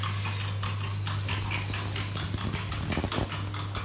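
Amiga 1200's hard drive ticking evenly, about five clicks a second, as it seeks and reads the video file into the player's buffer, over a steady low electrical hum. A brief low thump a little over three seconds in.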